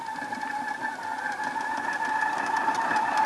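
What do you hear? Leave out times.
Electric drive of a heavy radio-controlled four-wheel robot, a pair of 550 W wheelchair motors, whining steadily under load.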